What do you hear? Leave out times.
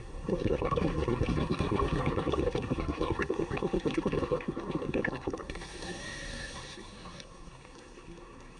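Scuba diver breathing through a regulator underwater. Each slow breath has a short hiss from the regulator on the inhale.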